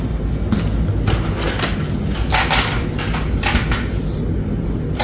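Scattered light clicks and knocks over a low steady hum, then near the end a battery-powered dancing crab toy switches on and its motor mechanism starts running.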